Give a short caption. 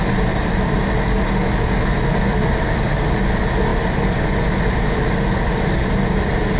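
Building ventilation running: a steady rushing noise with a low hum.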